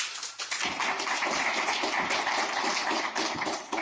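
Audience applauding, a dense run of many hand claps.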